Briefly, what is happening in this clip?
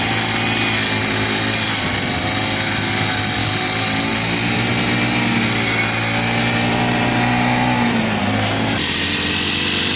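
Small four-stroke engine of a Takyo TK-GX35 wheeled push brush cutter running at high speed while cutting tall grass.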